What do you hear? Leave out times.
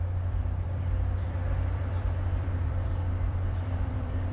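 A train passing on the rails: a steady low drone.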